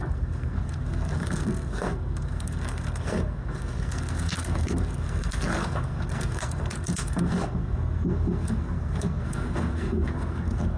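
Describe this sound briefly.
Mixed glitter slime being kneaded, poked and stretched by hand, giving off irregular wet clicks and pops as air pockets squeeze out.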